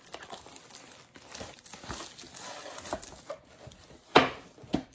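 Crinkling of a clear plastic sleeve as a rolled diamond-painting canvas is handled, with scattered light taps. A sharp knock about four seconds in is the loudest sound, followed by a smaller one half a second later.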